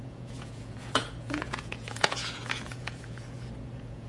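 Beaded cell phone strap being handled on its cardboard packaging card: small clicks and rattles of the beads and light rustling of the card, the sharpest click a little past two seconds in. A steady low hum runs underneath.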